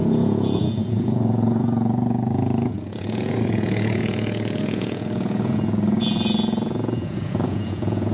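Car and motorcycle engines as road traffic drives slowly past at close range, one vehicle after another, with a brief lull about two and a half seconds in.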